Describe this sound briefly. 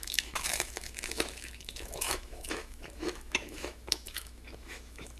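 Biting and chewing crispy chicken wings coated in peanut butter and jam, close to the microphone: irregular crunches and mouth sounds.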